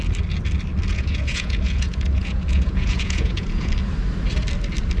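Cats crunching dry kibble from a plastic plate: a rapid, irregular crackle of chewing over a low steady rumble.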